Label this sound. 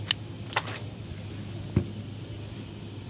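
cricket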